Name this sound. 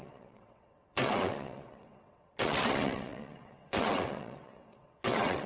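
pistol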